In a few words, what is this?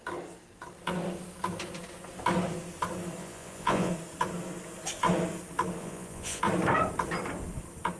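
train coupling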